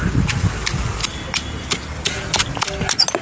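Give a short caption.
Stone pestle pounding in a stone mortar.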